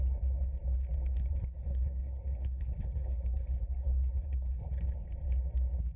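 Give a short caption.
Riding noise from a fat bike rolling over packed snow: a steady low rumble of wind and tyre noise on the bike-mounted camera, with scattered small clicks.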